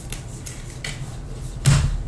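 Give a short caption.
Paper baseball trading cards being flipped off a stack by hand: a run of soft clicks and slides, with a few sharper knocks.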